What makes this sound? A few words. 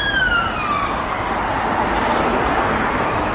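siren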